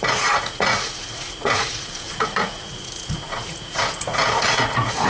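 Wooden spatula stirring a thick ragi flour and jaggery syrup mixture in a metal kadhai on the stove: irregular scrapes and knocks against the pan, roughly one a second, over a light sizzle of the mixture cooking.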